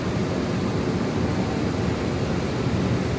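Steady rushing noise inside a city bus's passenger cabin, the running noise of the bus itself. A woman's voice starts near the end.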